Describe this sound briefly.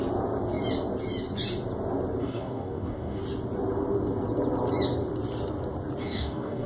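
A few short, high bird chirps scattered through, over a steady low background noise.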